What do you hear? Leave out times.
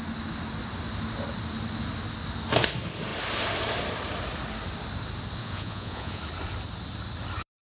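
Steady high-pitched chorus of insects.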